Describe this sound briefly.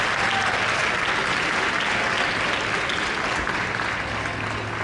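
Arena audience applauding, the clapping slowly dying away.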